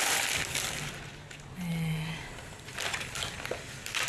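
Plastic balloon packaging crinkling as it is handled and opened, loudest in the first second, then softer rustles and crackles.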